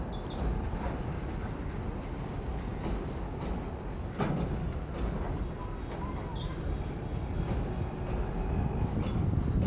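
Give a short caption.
A container freight train's wagons rolling past over a steel girder railway bridge: a steady rumble and rattle of wheels on the rails, with a sharp clank now and then.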